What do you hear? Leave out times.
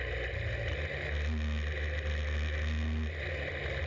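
Norton 750 Commando's air-cooled parallel-twin engine running hard under load, its pitch rising and falling several times as the bike is shifted and eased for bends, over a loud, steady rush of noise.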